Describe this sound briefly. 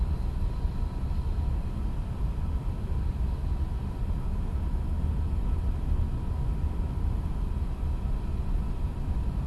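Cabin noise inside a JR East E6 series Shinkansen cruising at about 300 km/h: a steady, loud low rumble with a thin steady tone above it.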